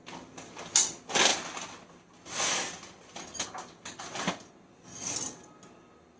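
Maggi noodle cakes being worked apart in a pot of boiling water with a wooden spatula: a handful of separate scraping and splashing noises, with a sharp knock against the pot about a second in.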